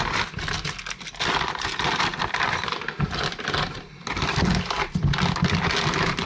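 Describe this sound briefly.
Plastic packaging crinkling and rustling in irregular bursts as it is handled and unwrapped.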